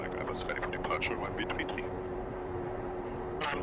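Piper Cheyenne's twin Pratt & Whitney PT6A turboprop engines running steadily, heard inside the cockpit as a constant hum of several fixed tones while the aircraft holds on the runway before the takeoff roll.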